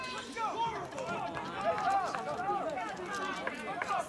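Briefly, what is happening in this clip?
People talking near the microphone, the words indistinct, in an open-air sports setting.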